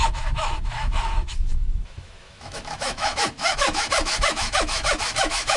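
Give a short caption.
Hand saw cutting across a hardwood table leg along a marked joint line, with quick back-and-forth strokes.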